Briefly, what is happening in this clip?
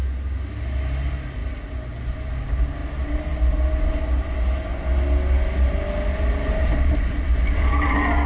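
Car engine accelerating hard in reverse.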